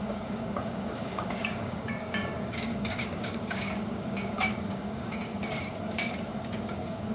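Teaspoon clinking and tapping in a ceramic mug as stock cubes are crumbled and stirred in: scattered short clicks, more of them in the second half, over a steady low hum.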